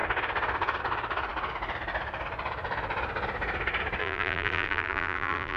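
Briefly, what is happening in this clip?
Steam locomotive 3801, a NSW C38 class 4-6-2, working a passenger train with a steady heavy running sound.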